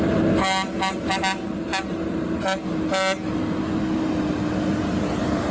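Semi truck's horn sounded in a string of about seven short blasts, starting about half a second in and ending about halfway, over the steady running of the truck's diesel engine as it pulls a heavy excavator on a lowboy trailer.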